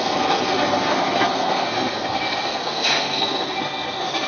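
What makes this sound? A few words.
truck engine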